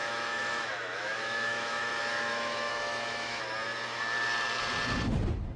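Hikins robot vacuum cleaner running with a steady, many-toned motor whine that dips briefly in pitch twice. Near the end a loud, deep whoosh swells and fades.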